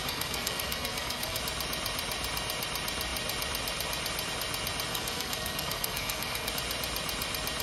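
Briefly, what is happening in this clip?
Electric hand mixer running steadily, its motor whirring as it spins a utensil in the beater socket.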